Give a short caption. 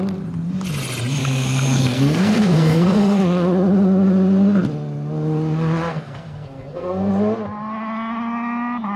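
Rally cars at full throttle on a gravel stage, engines revving up and dropping sharply again and again through gear changes and lifts for corners. Several cars are heard in turn, with gravel hiss under the engines.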